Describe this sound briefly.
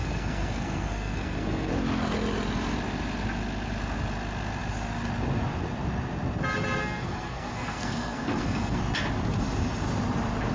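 Road traffic passing close by: vehicle engines and tyres.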